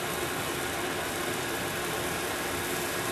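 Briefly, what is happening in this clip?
Pancake batter sizzling on a hot buttered griddle as it is squeezed out in small rounds.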